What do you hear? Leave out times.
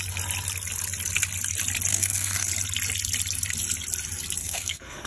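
Small stream of water trickling and splashing over rocks, heard close up as a steady hiss.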